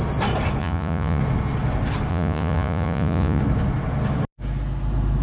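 Case tractor engine running steadily while pulling a spiked drum aerator, with a few light clanks. The sound cuts out for an instant just before 5 seconds, then the engine runs on with a steadier, lower tone.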